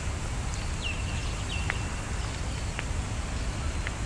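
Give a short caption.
Outdoor ambience: scattered short bird chirps over a steady low rumble.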